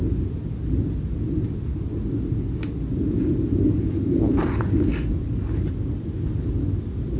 Soundscapes > Nature
My garden 6:00 in the morning
Sound of my Garden (Apeldoorn, Netherlands) at 6:00 in the morning.